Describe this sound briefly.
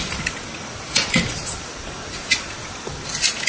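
Whittling knife, a modified boning knife, cutting eastern white pine.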